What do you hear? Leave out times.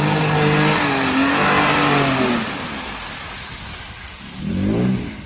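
Toyota Tacoma pickup's engine revving hard as the truck ploughs through a deep mud rut, with muddy water spraying off the tires.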